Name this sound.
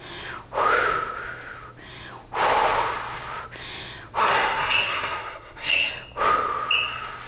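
breathing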